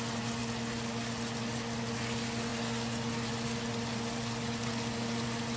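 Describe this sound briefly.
Chicken and ginger stir fry simmering in its sauce in a wok, a steady bubbling hiss over a constant low hum.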